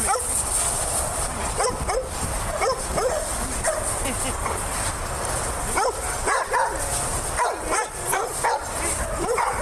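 Several dogs barking and yipping over one another in short, quick calls throughout, over a steady low rumble.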